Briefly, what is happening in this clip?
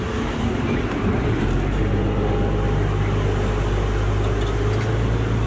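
River taxi boat's engine running steadily.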